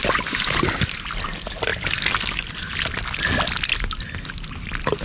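Hands splashing and grabbing in shallow muddy water, a run of short wet splashes and slaps.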